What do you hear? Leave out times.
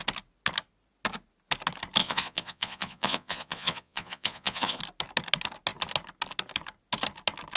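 Typing on a computer keyboard.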